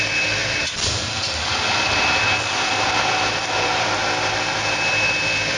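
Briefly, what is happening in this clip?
Square tube roll forming machine running: a steady low hum with a thin high whine over continuous mechanical noise.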